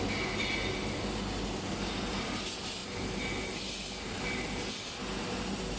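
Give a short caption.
A buffing machine running steadily with a motor hum and a constant hiss.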